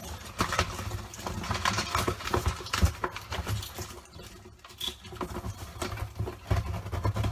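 Hands working at the packing tape on a cardboard shipping box: scratching, crackling and tearing of tape on cardboard, with a steady run of small knocks and rubbing as the box is handled.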